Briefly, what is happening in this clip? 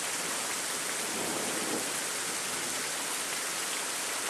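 Heavy rain falling steadily in a thunderstorm: an even, unbroken hiss of rain.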